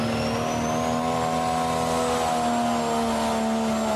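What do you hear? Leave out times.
Turbocharged diesel pickup pulling a sled at full throttle.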